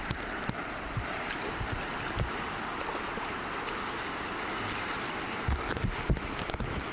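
Loud, steady rushing of whitewater river rapids, with scattered low thumps.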